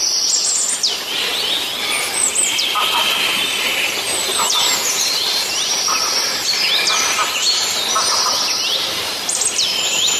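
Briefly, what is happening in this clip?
Forest birds chirping and calling: many short, quickly sweeping high calls repeating throughout, with some longer held high notes, over a faint steady background hum.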